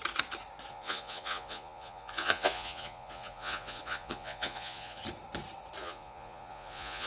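Scissors snipping quietly through cardstock in a run of short, irregular cuts, with a brief lull about two-thirds of the way through, while the glue tabs are cut out of a folded card blank.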